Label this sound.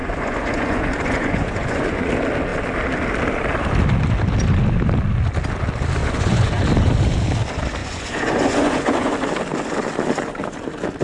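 wind noise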